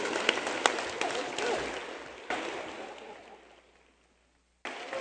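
Audience applause with sharp individual claps, dying away over about four seconds. Near the end comes a brief, separate burst of room noise.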